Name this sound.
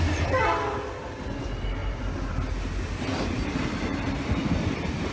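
freight train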